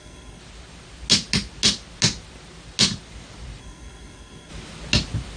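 Small tactile push buttons on a homemade Arduino TZX Duino tape loader clicking as they are pressed: four quick clicks about half a second in, another a second later, and one more near the end.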